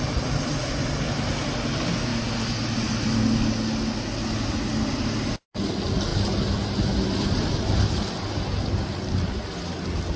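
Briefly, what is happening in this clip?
Outboard boat motors running through choppy water, their steady drone mixed with splashing and wind buffeting the microphone.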